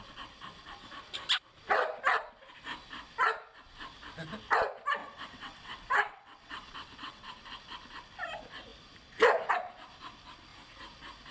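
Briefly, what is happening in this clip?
Red-and-white English bull terrier barking: about nine short, sharp barks, often two in quick succession, with a longer pause before the last pair.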